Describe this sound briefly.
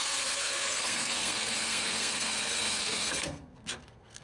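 Cordless drill boring into a wooden board with a nail-strike wood-boring bit.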